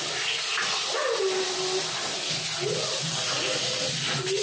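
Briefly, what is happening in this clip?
Tap water running steadily into a bowl as raw chicken is washed by hand.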